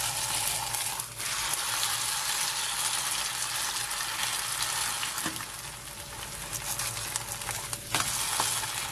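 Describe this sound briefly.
Gochujang and yeolmu-kimchi pancake batter sizzling steadily in hot oil in a nonstick frying pan, louder and softer by turns. Spatulas pressing it flat give about eight short sharp clicks against the pan.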